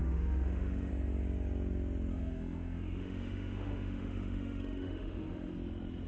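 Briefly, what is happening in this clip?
Motorcycle taxi engine pulling away and accelerating.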